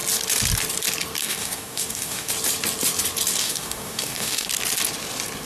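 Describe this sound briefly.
A cat playing with a toy: scattered crinkling and light clicks as it paws at the toy and pounces.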